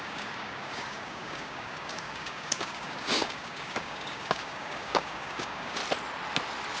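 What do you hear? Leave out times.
Footsteps crunching through brush and leaf litter.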